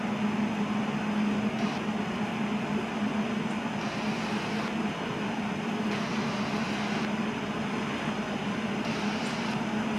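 Steady background hum and even rush of air-handling machinery in an indoor ice rink, with a constant low drone.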